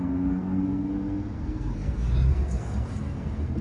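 Audi R8 Spyder's V10 engine pulling away. A steady engine note rises slightly in pitch, then fades after about a second and a half.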